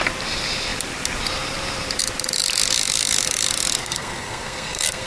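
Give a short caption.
Fishing rod and reel handled while a fish is being played.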